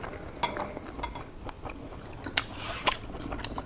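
A person eating close to the microphone: soft chewing and biting with a handful of light, sharp clicks spread through.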